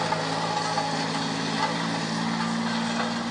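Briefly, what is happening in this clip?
Engine of an Ammann SV 12 ride-on tandem roller running steadily, its pitch shifting a few times as the roller is driven about.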